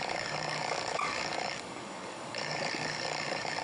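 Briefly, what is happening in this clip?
A sun conure tussling with a plush toy.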